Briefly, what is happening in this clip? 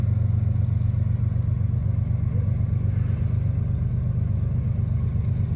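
Union Pacific diesel-hauled freight train passing close by: the steady low rumble of the locomotives and the freight cars rolling over the rails.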